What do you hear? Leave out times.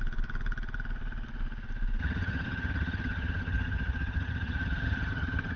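KTM dirt bike engine running under way through sand, heard from the rider's position.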